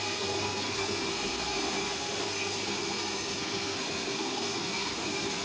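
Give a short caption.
Large engine lathe running while turning a stainless steel (1.4301) cylinder: a steady machine drone with a constant mid-pitched tone.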